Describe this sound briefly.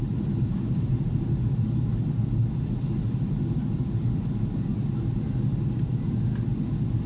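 Steady low rumble inside the cabin of an Airbus A330-243 on its approach, from the Rolls-Royce Trent 700 engines and the airflow over the fuselage.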